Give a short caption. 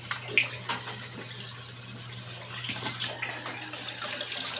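Aquarium water splashing and trickling as a plastic cup is dipped into the tank to scoop water, in scattered small splashes over a steady low hum.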